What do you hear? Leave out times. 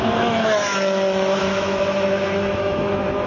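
Race car engines on a circuit straight.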